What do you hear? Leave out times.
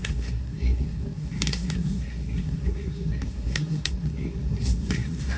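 Scattered light clicks and taps from handling a hot comb and the wig's hair, over a steady low hum.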